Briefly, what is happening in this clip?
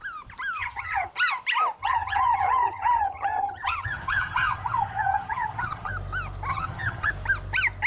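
A litter of one-month-old Jack Russell Terrier puppies crying out almost without a break, in many short, overlapping high-pitched cries that bend up and down.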